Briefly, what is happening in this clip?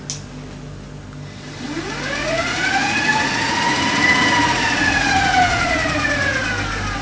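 Kostov DC electric motor on a bench test, spun up by a Cougar motor controller and running with no load.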